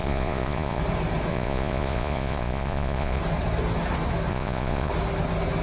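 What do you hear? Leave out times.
Diesel engines of a crawler bulldozer and an excavator running steadily while the bogged dozer is worked out of the mud.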